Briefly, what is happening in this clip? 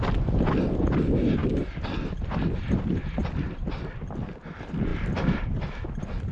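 Hooves of a three-year-old gelding at a walk on dry dirt and grass, a steady run of clip-clop footfalls, with wind buffeting the microphone.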